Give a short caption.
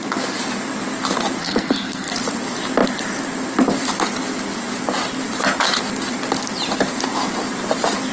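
Kitchen knife scraping and cutting through frozen kulfa in a plastic tub.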